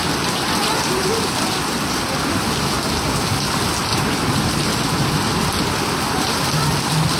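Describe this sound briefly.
Heavy rain falling steadily and splashing onto a waterlogged paved street, an even hiss of rain.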